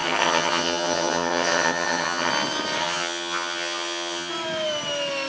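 Radio-controlled model helicopter flying overhead: a steady high whine from its drive and rotor, made of several tones. The pitch of these tones slides slowly down over the last two seconds or so.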